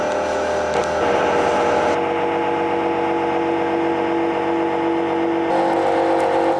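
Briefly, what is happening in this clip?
Kyocera MSR heavy-milling face cutter with carbide inserts cutting metal on a CNC machining centre: a loud, steady whine with several held pitches. The pitch shifts abruptly a few times as the passes change cutting speed and feed.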